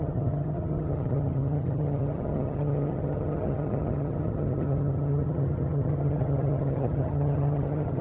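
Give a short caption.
Yamaha MT-07's 689 cc parallel-twin engine pulling steadily in fifth gear at highway speed, its pitch slowly rising as the bike gains speed, heard from the rider's seat.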